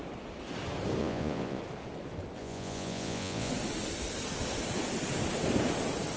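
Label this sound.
wind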